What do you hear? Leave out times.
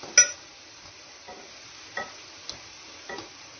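Plantain slices frying in shallow oil in a non-stick frying pan, a steady sizzle. A few sharp clicks stand out over it.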